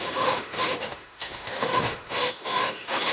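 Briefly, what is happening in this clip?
Metal scraping and rubbing as a pipe bracket behind copper water lines is worked loose by hand.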